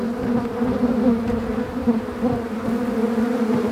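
Many honeybees buzzing around an opened hive during an inspection: a loud, steady, even hum of wingbeats close to the microphone.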